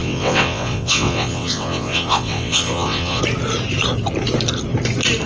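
Close-up eating sounds: a person chewing and biting food, with scattered sharp clicks, the loudest about five seconds in.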